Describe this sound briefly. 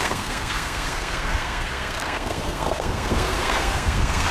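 Jeep Compass driving over a loose gravel dirt track: a low engine and tyre rumble with stones crunching and clicking under the wheels, and wind buffeting the microphone. It grows louder as the car passes close.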